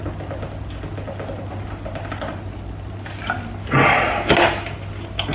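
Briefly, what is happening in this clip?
Handling noise.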